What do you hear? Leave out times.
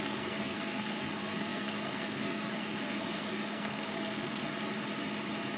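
Steak cubes sizzling in a frying pan over a steady motor hum.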